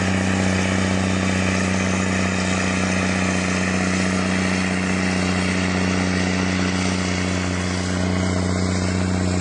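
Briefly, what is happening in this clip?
Diesel tractor engine running steadily at constant revs.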